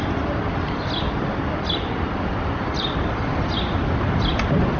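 Street ambience with a steady low traffic rumble, over which a bird repeats a short falling chirp about once a second. A click and a thump come near the end.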